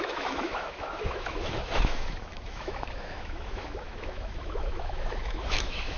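Wind on the microphone and small waves lapping at the shore, with two sharp knocks, one about one and a half seconds in and one near the end.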